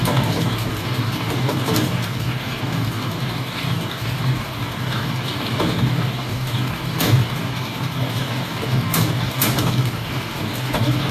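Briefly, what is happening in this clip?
Homemade magnetic 'ornithopter engine' rig running, driven by its battery-powered electric motor.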